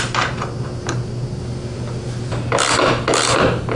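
Mostly near silence, then a few faint, short scraping clicks in the last second and a half as a 9/16-inch socket tightens a rear wheel's mounting nut onto the lawn mower's axle.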